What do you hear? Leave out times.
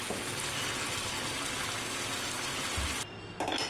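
A creamy sauce bubbling and simmering in a frying pan.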